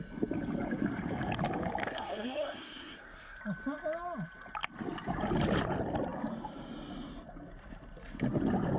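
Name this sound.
scuba breathing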